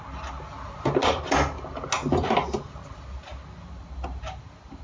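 Clicks and clunks of a stand mixer's tilt head being lowered and locked over its stainless-steel bowl, with a sharp knock a little under one and a half seconds in, then a few faint taps.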